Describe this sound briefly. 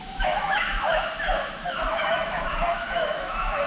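A pack of rabbit-hunting hounds baying and yelping while running a rabbit.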